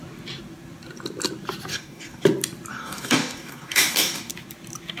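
Thin plastic drink containers being handled while a plastic water bottle's screw cap is twisted open: a few small ticks, then four sharp plastic clicks and knocks over the second half, the last two close together.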